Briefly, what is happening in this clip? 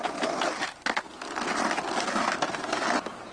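Skateboard wheels rolling and rattling over asphalt and brick pavement, broken by sharp clacks of the board.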